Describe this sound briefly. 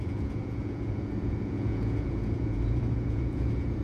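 Cabin ride noise of a Volvo B12BLE bus under way: the rear-mounted diesel engine drones low, its note shifting a few times as the bus changes speed, over road noise. A steady hum from the noisy air-conditioning runs underneath.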